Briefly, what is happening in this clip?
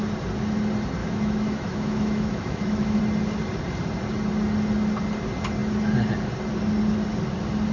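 Steady in-flight cockpit noise of a Gulfstream G550 business jet, a constant rush of airflow and engine drone. Under it a low hum pulses on and off in a slow, even rhythm.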